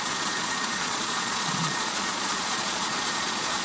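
O-gauge model locomotive running along its track, a steady hiss with a faint thin tone above it.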